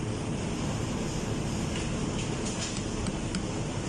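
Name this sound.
engine room machinery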